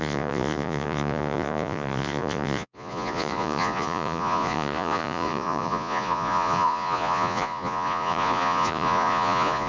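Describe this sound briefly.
Mountain bikes riding over a rocky trail: tyres crunching on stones and gravel, with the rattles and knocks of the bikes. The sound breaks off abruptly a few times where clips change.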